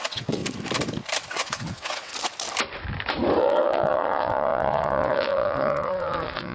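A boy's long, loud battle cry, held for about four seconds and falling in pitch as it dies away. Before it come about three seconds of scuffing and knocking.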